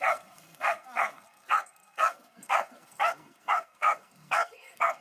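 A dog barking in a steady series, about two barks a second.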